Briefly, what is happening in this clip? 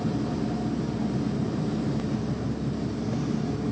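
Cabin noise of a De Havilland Canada Dash 8 turboprop airliner on final descent: a steady drone of engines and propellers.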